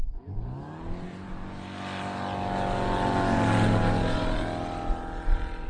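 Kitfox light bush plane's piston engine and propeller flying low past, the engine note rising in pitch over the first second or so as it comes on, loudest as it passes overhead about four seconds in, then fading as it climbs away.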